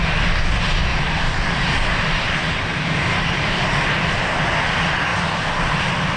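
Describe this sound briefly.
Airliner engines running: a steady, loud rushing noise with a low rumble beneath, rising and falling slightly.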